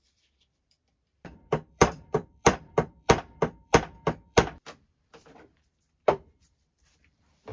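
A small hammer striking the pump's clamped steel handle fitting: a quick run of about ten metal-on-metal blows, about three a second, with a faint metallic ring under them. A few scattered knocks follow as tools and parts are handled.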